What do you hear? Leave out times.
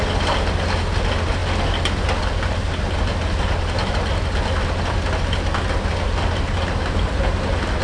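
Steady rain falling in a thunderstorm.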